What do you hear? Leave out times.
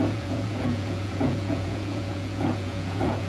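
Siemens front-loading washing machine running a wool cycle.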